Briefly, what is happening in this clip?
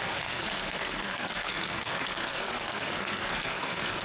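Steady rain: an even hiss of falling water with many small, scattered drop ticks.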